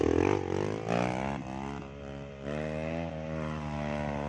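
A motor running with a droning hum that rises in pitch about a second in, then holds steady.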